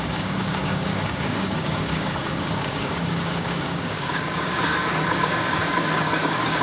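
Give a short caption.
A motor running steadily with a low hum.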